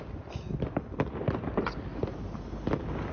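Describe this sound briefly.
Fireworks display going off.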